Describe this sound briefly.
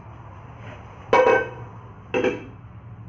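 Non-stick cookware pots and lids clanking as they are handled and set down.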